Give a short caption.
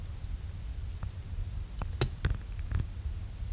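A primer applicator dabbing and rubbing window-bonding primer onto an aluminium awning bracket.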